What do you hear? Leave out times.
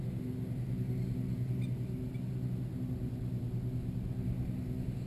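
Steady low hum with several tones stacked together, over wind rumbling on the microphone.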